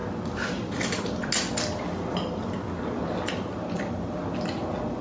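Slurping and chewing of spicy instant noodles: a handful of short, wet slurps, the loudest about one and a half seconds in.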